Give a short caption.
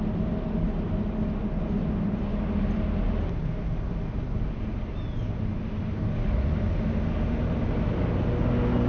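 A car driving along.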